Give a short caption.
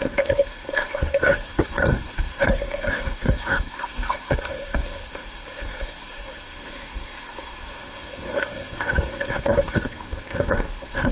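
Muffled underwater sound picked up by a camera underwater.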